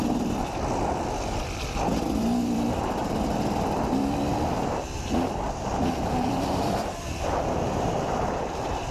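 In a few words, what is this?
motorcycle engine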